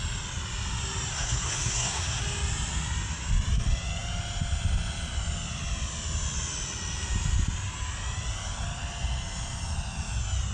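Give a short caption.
SNAPTAIN SP500 foldable GPS quadcopter in flight, its propellers giving a whine that rises and falls in pitch as it manoeuvres. A low rumble with a couple of bumps runs underneath.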